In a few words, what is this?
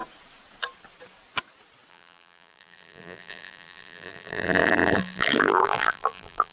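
water splash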